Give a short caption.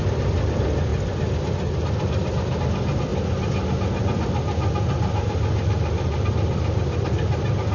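Gill 961 combine harvester running steadily while cutting wheat, heard from the operator's seat: a loud, even engine drone together with the running header and threshing machinery.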